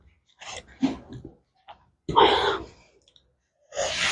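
Close-miked chewing of a mouthful of boiled greens and rice, heard as several separate bursts of mouth sounds, then a rubbing rustle near the end as a soft boiled leaf is handled.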